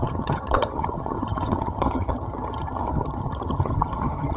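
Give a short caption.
YT Capra enduro mountain bike rolling fast down a dirt forest trail: steady tyre rumble on the dirt, with scattered clicks, knocks and rattles from the bike over bumps.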